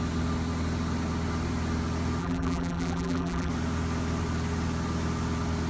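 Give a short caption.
Varga Kachina single-engine light aircraft's piston engine and propeller droning steadily in cruise flight, heard from inside the cockpit.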